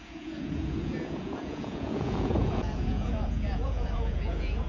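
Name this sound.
crowd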